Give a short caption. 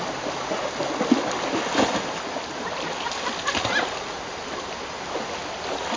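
Shallow creek water running, with a puppy splashing as it wades through it.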